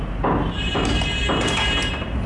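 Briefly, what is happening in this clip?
Hand tool working a nut on an old sewing machine.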